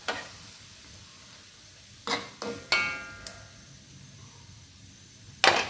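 Metal spatula knocking and scraping against a metal wok during stir-frying: a handful of sharp clanks, one about two and a half seconds in leaving a brief metallic ring, the loudest near the end. Faint sizzling from the pan sits underneath.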